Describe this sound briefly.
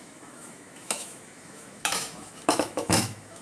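Metal spatula scraping and clinking against a steel plate while stirring and spreading roasted gram flour.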